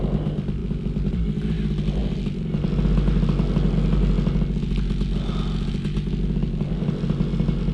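Paramotor's two-stroke engine running steadily at low power, a pre-flight warm-up before launch.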